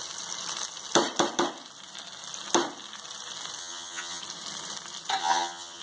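A spoon scraping and knocking against an aluminium pot as cooked rice is stirred and scooped, a few separate strokes over a steady high hiss. The sound fades away near the end.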